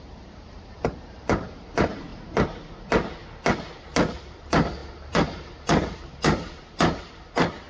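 A hammer nailing down a wooden roof board: thirteen sharp, even strikes about two a second, the first one lighter. They begin about half a second in and stop near the end.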